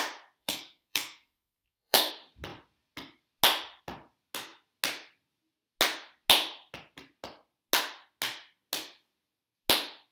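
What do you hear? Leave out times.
Body percussion: loud hand claps alternating with softer slaps on the chest and thighs, played in a repeating 15-beat pattern at a brisk tempo.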